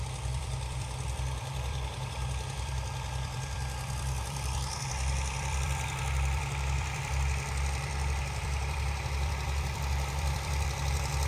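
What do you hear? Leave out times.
Diesel locomotive's engine running with an even, low throb at slow speed, growing steadily louder as it approaches.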